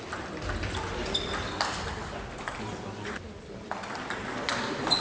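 Table tennis ball clicking sharply and irregularly off bats and table during a doubles rally, with further ball clicks from neighbouring tables in the hall.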